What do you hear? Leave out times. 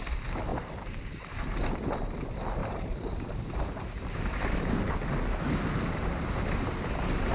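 Wind buffeting an action camera's microphone on a mountain bike riding fast down a dirt trail. Under it, the tyres rumble over the rough ground and the bike clatters with irregular knocks.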